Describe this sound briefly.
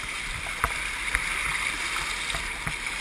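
Wind-driven lake waves and water rushing around a sea kayak, heard from a camera on the paddler's helmet, with a steady low rumble of wind.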